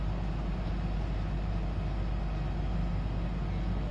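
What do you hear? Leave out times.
Diesel engine of a Sunward rotary bore-pile drilling rig running steadily, a low even drone.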